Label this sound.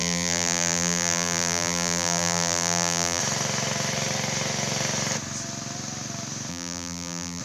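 engine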